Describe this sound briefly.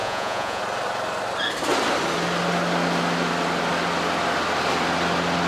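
Husqvarna riding lawn mower engine running steadily.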